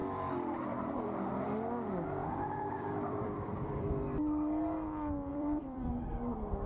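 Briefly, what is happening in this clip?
Drift car engines revving up and down again and again as they slide through the corners, with tyre squeal underneath.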